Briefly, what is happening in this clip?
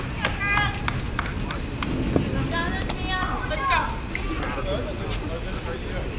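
Indistinct distant voices of players and spectators chattering around a softball field, with a steady high-pitched tone held underneath throughout.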